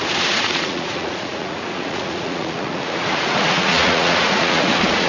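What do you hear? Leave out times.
Sea surf breaking and washing over rocky shore ledges, with wind buffeting the microphone.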